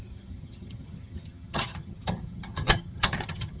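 Scattered clicks and knocks of movement and handling while walking with a phone, with one louder thump about three seconds in.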